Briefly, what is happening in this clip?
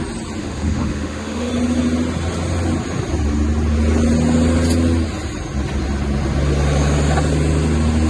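Kenworth T800 diesel engine heard from inside the cab, pulling the truck up through the gears of an 18-speed transmission: the engine note holds steady in each gear.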